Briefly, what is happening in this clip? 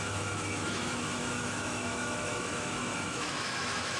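Steady low mechanical hum with background noise.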